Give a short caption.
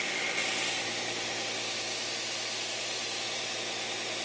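Porter Cable belt sander grinding a cast aluminum part held against the belt.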